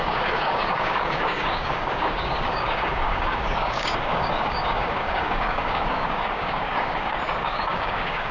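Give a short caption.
Steam-hauled train running along the line in the distance: a steady running noise that swells a few times, with occasional sharp clicks.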